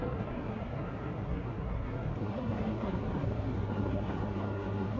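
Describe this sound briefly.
Motorboats passing on a river, a steady mix of outboard engines running and water rushing.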